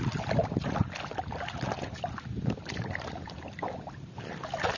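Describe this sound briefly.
Muddy water sloshing and splashing in a basin as a plastic toy is dunked and swished around by hand.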